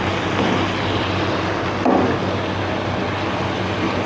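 Chicken pieces simmering in tomato sauce in a frying pan, a steady hiss, while a wooden spoon stirs them; one sharp knock of the spoon against the pan about two seconds in.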